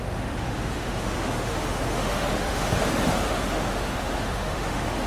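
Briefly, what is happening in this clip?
Steady wash of sea water against the shore, with wind blowing across the microphone.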